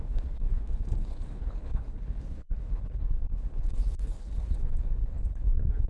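Steady low rumble of wind buffeting the microphone over a boat's engines running, on open sea. It cuts out for an instant about two and a half seconds in.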